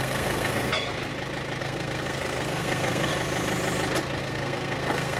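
A tractor engine idling steadily, with a couple of sharp metal clinks, about a second in and again near the four-second mark, from a lifting chain being unhooked.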